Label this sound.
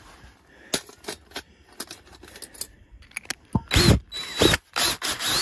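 clatter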